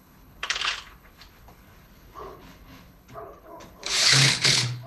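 A power tool runs for about a second near the end, a hiss with a steady low hum, while wire lath is fastened over a hole in a stucco ceiling. A shorter scraping burst comes about a second in.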